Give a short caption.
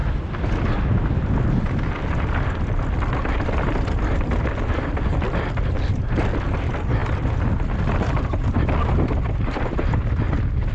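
Wind buffeting the microphone of a camera on a downhill mountain bike at speed, with the tyres rolling over a rocky dirt trail and the bike rattling over bumps in many short clicks.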